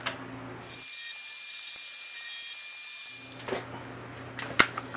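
A compressed-air blow gun hissing for a couple of seconds, clearing aluminium chips from the milling machine vise, followed by a few sharp metallic clicks and knocks as the part and vise are handled.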